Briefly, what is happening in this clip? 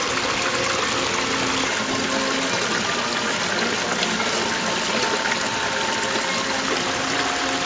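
A small garden stream trickling and splashing steadily as it spills over rocks in little cascades into a shallow pool.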